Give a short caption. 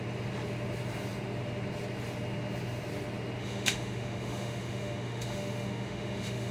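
Steady mechanical hum of a room appliance.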